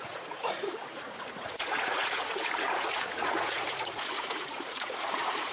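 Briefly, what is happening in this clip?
Shallow stream running steadily, with hands splashing in the water as fish are washed.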